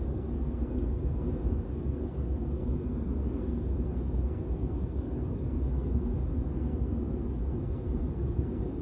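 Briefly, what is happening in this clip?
Steady, deep cabin roar inside an Airbus A320-214 in descent, heard from a window seat beside the engine: CFM56 turbofan engine noise and airflow, even throughout, with a faint high whine.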